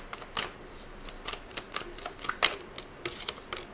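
A deck of tarot cards being shuffled by hand: a run of irregular short card clicks and flicks.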